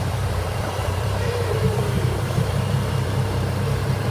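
Steady low rumble of a car's engine and tyres as it drives along a paved road.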